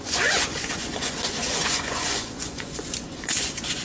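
Zipper on the front pocket of a Speck AftPack backpack being pulled open in scratchy strokes, with one sharp click about three and a half seconds in.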